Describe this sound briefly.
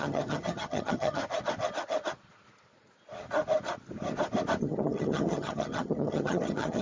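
Japanese ryoba pull saw cutting into a timber post in quick, repeated strokes, a steady rasp of the teeth through the wood.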